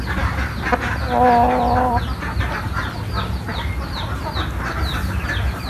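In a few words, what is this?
chicken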